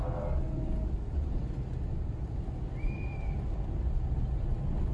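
Steady low rumble of a car driving along a road, heard from inside the cabin. A brief high tone sounds about three seconds in.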